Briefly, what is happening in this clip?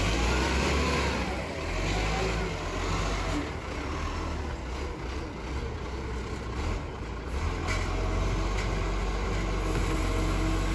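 Iveco side-loading garbage truck running steadily, its hydraulic arm lifting and tipping wheelie bins into the body, with the engine drone and a steady pump tone underneath.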